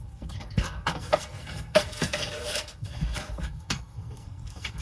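Small plastic clicks and rustling of hands handling a smart plug, outlet adapter and power cords, with a few sharper clicks about one, two and four seconds in.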